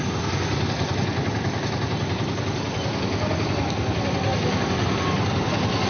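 Steady street traffic noise from motor scooters, motorcycles and auto-rickshaws running on a busy road.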